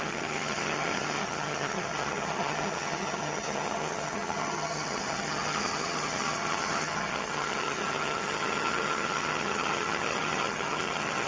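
Airbus A320's jet engines running at idle thrust as the airliner taxis in, a steady rush with a high whine and a low hum.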